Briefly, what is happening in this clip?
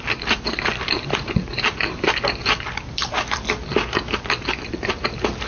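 A person chewing salmon sushi close to the microphone, ASMR-style: a dense, steady run of small wet clicks and smacks from the mouth.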